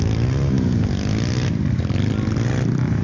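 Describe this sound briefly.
Several motard racing motorcycle engines running at once, each rising and falling in pitch as the riders rev up and back off.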